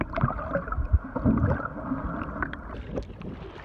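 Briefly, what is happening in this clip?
Muffled underwater rumble and bubbling from snorkelers' fins kicking close by.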